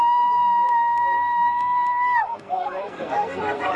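A horn sounds one steady blast for about two and a half seconds, its pitch sagging as it cuts off. Crowd chatter follows.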